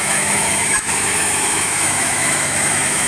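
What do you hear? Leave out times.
Loaded Hino bulk cement tanker truck's diesel engine labouring up a hill grade.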